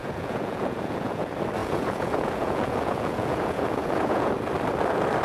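Wind rushing over the microphone of a Kawasaki Z650 motorcycle at highway speed, a steady roar with the bike's engine and tyre noise underneath.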